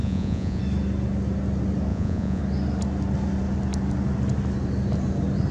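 Steady low motor-like hum with faint short high-pitched chirps above it, and two sharp clicks about three and four seconds in.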